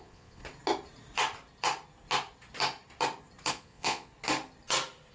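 Claw hammer driving a nail into the wooden corner joint of a five-frame nucleus hive box. About a dozen steady blows land roughly two a second, the first couple lighter taps.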